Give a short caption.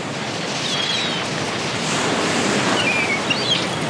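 Coastal ambience: a steady wash of waves fading in and growing louder, with a few short, high bird calls over it.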